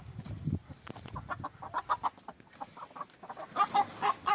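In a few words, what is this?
chicken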